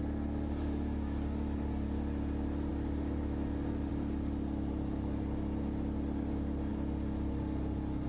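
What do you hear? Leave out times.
ATV engine running steadily under way on a rough dirt trail.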